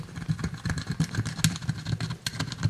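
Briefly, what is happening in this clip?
A thin stick stirring and scraping inside a small stone bowl: a faint, irregular run of quick scratches and clicks against the stone, with brief lulls now and then.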